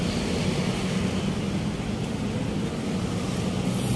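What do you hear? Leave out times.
Steady road traffic going by.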